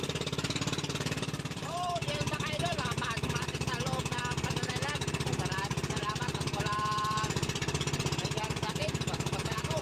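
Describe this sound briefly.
Outrigger fishing boat's engine running steadily under way, loud and constant, with a man's voice faintly heard over it.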